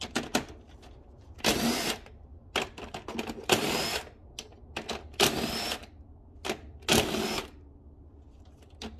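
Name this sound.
power tool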